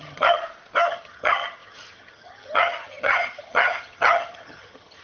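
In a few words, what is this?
dog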